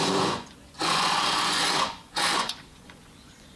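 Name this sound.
engine parts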